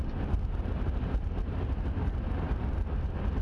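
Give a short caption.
Steady road and engine noise of a car cruising on a highway, heard from inside the cabin as a constant low rumble.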